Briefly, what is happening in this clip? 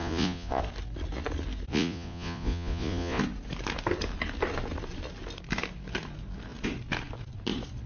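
Blocks of gym chalk (magnesium carbonate) being crushed and crumbled in bare hands: a steady crunching broken by irregular sharp cracks as pieces snap apart.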